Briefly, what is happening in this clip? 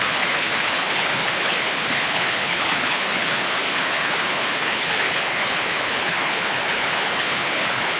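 Waterfall tumbling over rocks.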